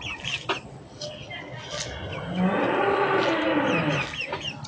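A cow mooing once, a long call about two seconds long that rises and then falls in pitch, midway through. Chicks peep in short high notes around it.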